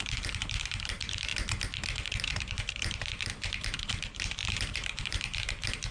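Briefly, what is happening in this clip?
Mechanical keyboard with Akko Snow Blue Grey linear switches (43 gf) and PBT double-shot Cherry-profile keycaps, on a Tofu 60 2.0 with aluminium plate and case and plate foam, being typed on. There are a few separate keystrokes and a brief pause.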